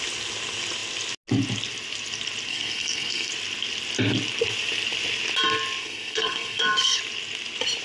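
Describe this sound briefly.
Sliced shallots, onions and curry leaves sizzling in hot oil in a metal pot, with a steady frying hiss.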